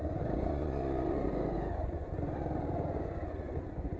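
Motorcycle engine running as the bike rides off, picking up revs about half a second in and then pulling steadily.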